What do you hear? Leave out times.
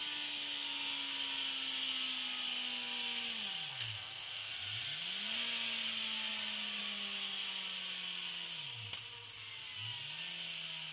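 Kawasaki Z900's 948 cc inline-four running under load on a roller dynamometer, revving up through the gears.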